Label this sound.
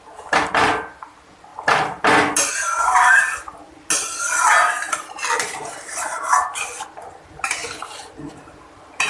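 spatula and pan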